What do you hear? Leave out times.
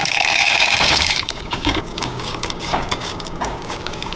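Food-prep handling sounds: plastic packaging crinkling and scattered clicks and knocks.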